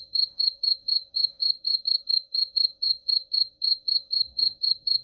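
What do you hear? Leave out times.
Cricket chirping.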